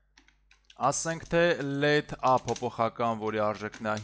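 Typing on a computer keyboard: a few faint key clicks in the first second, then mostly under a man talking from about a second in.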